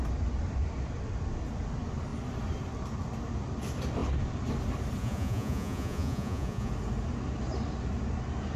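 Steady low rumble and hum inside the passenger cabin of a Škoda ForCity Smart Artic tram, with a brief clatter about four seconds in.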